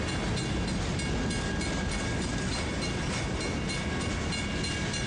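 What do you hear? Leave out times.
A freight train of tank cars and covered hopper cars rolling past close by: a steady rumble and rattle of wheels on the rails, with a few steady high-pitched tones riding over it.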